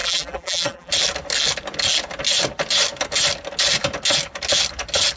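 Hand socket ratchet clicking in steady back-and-forth strokes, about two bursts of clicks a second, as it winds out a lower engine-mount bolt. The bolt is turning freely and coming out easily.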